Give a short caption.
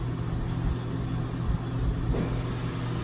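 A steady low hum, like a motor running, with a few fixed tones.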